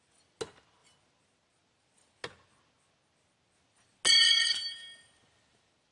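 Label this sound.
throwing knife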